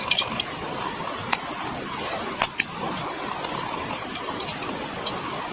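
A few sharp clicks and ticks over a faint steady background. The loudest comes about two and a half seconds in, with a second one just after it.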